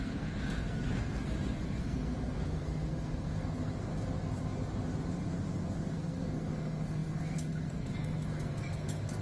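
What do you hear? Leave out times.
Freight train passing close by: a loud, steady rumble of wheels and cars.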